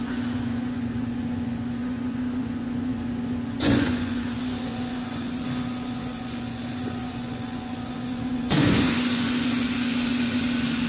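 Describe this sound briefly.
Semi-automatic high-pressure 5-gallon bottle washer running, with a steady hum throughout.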